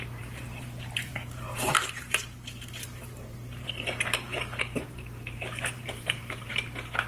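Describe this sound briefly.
Close-miked mukbang eating sounds: biting and chewing saucy seafood-boil crab and lobster, with wet smacking and many small clicks.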